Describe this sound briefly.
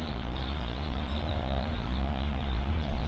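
Steady outdoor background noise: a low rumble with a faint steady hum through it, and no distinct event.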